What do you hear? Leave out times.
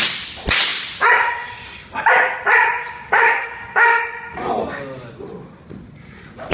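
Young German Shepherd barking in rapid runs of several barks at a time during a hold-and-bark exercise: she is meant to bark at a helper who stands still, not bite him.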